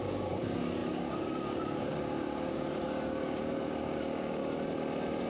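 Suzuki DR650's single-cylinder four-stroke engine running at a steady pace while riding, with cicadas in the background.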